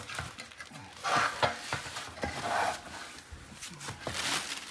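Plastic packaging wrapped around a new radiator rustling and crinkling as it is handled, with a few light knocks.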